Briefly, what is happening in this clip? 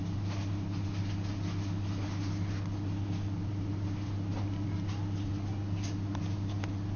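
Cats scrabbling at a glossy enamel bag: many short, light scratches and rustles of paws and claws on the bag's plastic, over a steady low hum.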